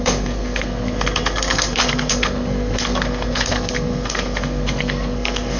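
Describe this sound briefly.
Typing on a computer keyboard: irregular key clicks in short runs as a file name is typed.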